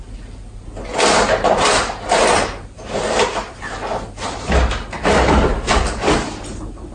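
Objects being handled and slid about: a run of short scraping, rustling strokes, with a low thump about four and a half seconds in.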